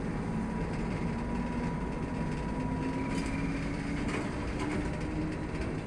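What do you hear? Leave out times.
TGM6V diesel-hydraulic shunting locomotive rolling along a siding. The diesel engine drones steadily.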